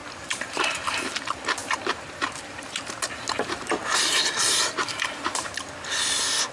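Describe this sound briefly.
Close-miked chewing and lip-smacking while eating grilled octopus.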